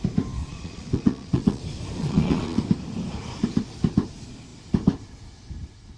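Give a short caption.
Tobu 500 series "Revaty" limited express electric train passing through the station at speed, its wheels clattering over the rail joints in a run of irregular thumps.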